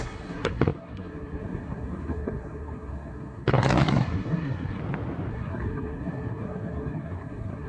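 Fireworks display: a few sharp shell bursts in the first second, then a louder, longer blast about four seconds in. A continuous low rumble and crackle of smaller bursts runs between them, with more bangs near the end.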